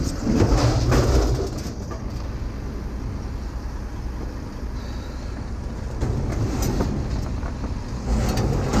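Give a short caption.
A motor vehicle engine running steadily.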